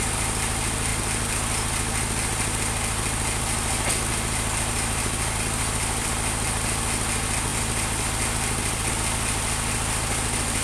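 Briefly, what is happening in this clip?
Engine-driven band sawmill running steadily with a constant low engine drone.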